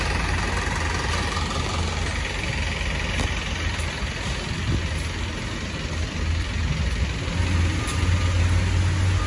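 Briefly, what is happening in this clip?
Road traffic.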